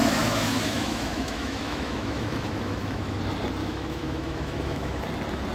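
Road traffic on a wet street: a steady wash of vehicle noise that swells at the start and then eases slightly, with a low engine hum underneath.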